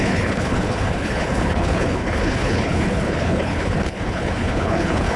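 Mercedes-Benz W123 driving at a steady speed, heard from inside the cabin: an even mix of engine, tyre and wind noise.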